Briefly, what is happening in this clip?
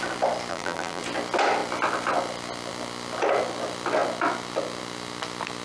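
Ring-necked parakeet rummaging in a small wooden drawer, its beak and feet knocking and scraping the wood and rattling things inside.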